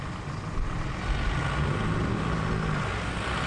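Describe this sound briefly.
Cars, several of them modified, driving slowly past close by, their engines and exhausts running over steady traffic noise.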